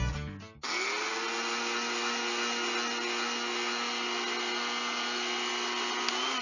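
Electric blender switched on about half a second in, running steadily as it grinds chopped onion, garlic and green chillies into a fine paste, then winding down as it is switched off near the end.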